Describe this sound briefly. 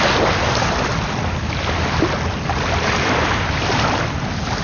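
Small waves washing up on the shore.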